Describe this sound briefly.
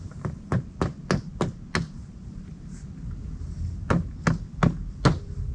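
Sharp taps on a hard surface, in three clusters of four to six, over a steady low rumble.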